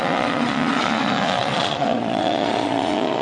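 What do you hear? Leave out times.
First-generation Chevrolet Camaro race car's engine running at speed on a track.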